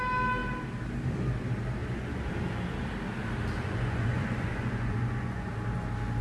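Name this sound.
tone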